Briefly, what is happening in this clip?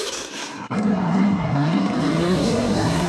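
Drift car engine revving up and falling back over and over as the car slides, with a hiss of tyre squeal on top.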